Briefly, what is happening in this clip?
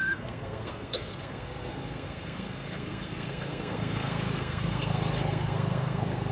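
About a dozen short, very high-pitched squeaks from a small animal, coming singly and in pairs at irregular intervals over a steady low rumble.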